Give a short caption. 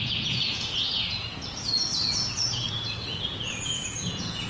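Songbirds singing.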